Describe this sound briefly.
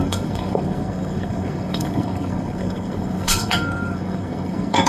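A metal spatula clanking and scraping against an aluminium pan as a stew is stirred, with the pan's metal lid clanking. Irregular sharp clicks and knocks come over a steady low hum.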